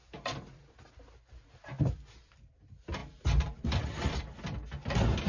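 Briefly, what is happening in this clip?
A metal wall safe being pushed and shifted into a hole cut in sheetrock between wooden studs: a series of knocks and clunks with scraping between them.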